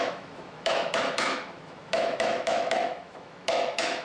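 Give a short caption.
Mallet tapping a dovetail joint together, driving the dovetailed bottom down onto the curly maple case side for a test fit.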